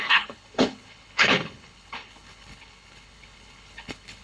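Pub chatter breaks off, two sharp knocks follow, the louder about one and a half seconds in, and then the room goes quiet with only a few faint small ticks.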